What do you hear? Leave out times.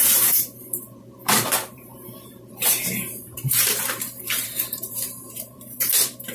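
Plastic packaging crinkling and plastic shower curtain hooks clicking against each other as they are handled, with irregular small clicks and a few sharp ones standing out.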